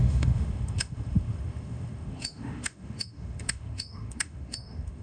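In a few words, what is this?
lighter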